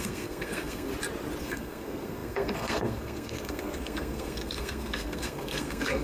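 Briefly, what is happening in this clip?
Paper towel rustling and scraping against a printer's fuser roller and thermistors, with scattered small clicks and taps.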